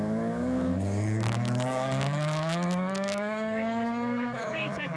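Car engine accelerating hard away, its pitch climbing steadily through one long pull for about four and a half seconds, then dropping at a gearchange near the end.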